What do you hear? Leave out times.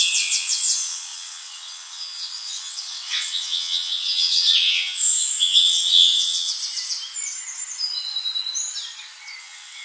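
Songbirds singing.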